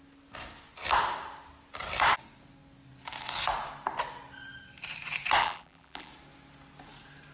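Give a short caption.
Chef's knife slicing an onion on a wooden cutting board.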